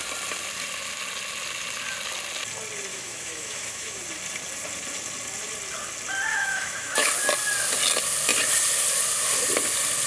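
Chopped tomatoes and shallots frying in hot oil in a clay pot: a steady sizzle that grows louder about six and a half seconds in, with a few sharp knocks around then.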